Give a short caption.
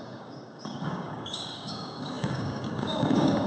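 Basketball game in play: trainers squeaking sharply and often on the court floor.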